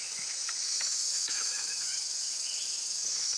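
Forest insects giving a steady high-pitched drone, with a few faint bird chirps and a couple of light clicks.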